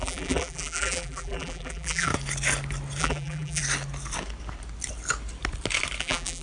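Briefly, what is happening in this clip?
Close-up crunching and chewing of freezer frost: irregular sharp, crackly bites and grinding of frozen ice crystals in the mouth.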